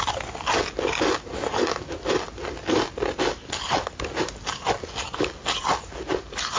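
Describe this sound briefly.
Close-miked crunching of a molded ball of shaved ice being bitten and chewed.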